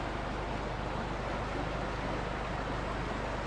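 Rushing water of a shallow, rocky river rapid: a steady, even wash of noise.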